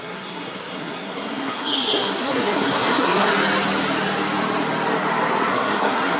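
A steady low motor hum, with a wider rushing noise that swells from about one and a half seconds in, like a motor vehicle passing. A brief high chirp sounds as the swell begins.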